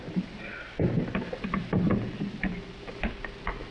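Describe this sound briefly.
An irregular series of sharp clicks and knocks from switches and levers being worked by hand on a spaceship prop's control console.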